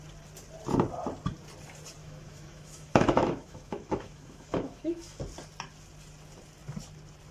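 Handfuls of sliced raw onion being dropped and spread over chicken in an earthenware tagine, with hands reaching into a plastic bowl for more: a string of soft rustles and light knocks, the loudest about three seconds in.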